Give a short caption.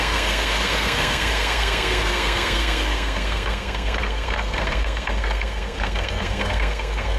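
Front suspension and steering of a solid-front-axle four-wheel-drive heard from underneath while driving: a loud low road rumble with engine or drivetrain tones that rise, fall and hold.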